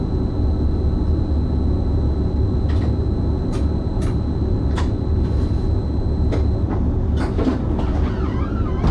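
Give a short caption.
BLS RABe 515 electric multiple unit coming to a stop and standing at a station, with a steady low hum and rumble throughout.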